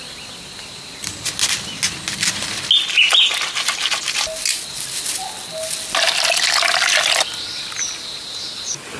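Water splashing and squelching in several bursts as hands knead and squeeze tofu-tree leaves in a bowl of water to press out the green juice for leaf tofu. A bird chirps briefly about two and a half seconds in, over a faint steady high tone.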